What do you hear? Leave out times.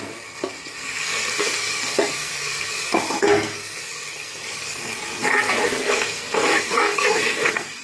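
Peas and potatoes frying in oil in a pressure cooker with a steady sizzle, while a metal spoon stirs them, scraping and knocking against the cooker's metal wall.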